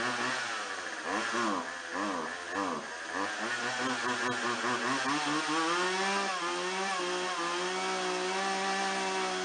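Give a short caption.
Craftsman 2.2-cubic-inch two-stroke chainsaw running after being started, its revs rising and falling several times.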